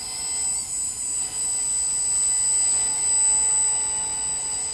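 The electric hydraulic pump of a JDM-196 RC flatbed rescue truck runs with a steady high whine while it drives the hydraulic bed back into position.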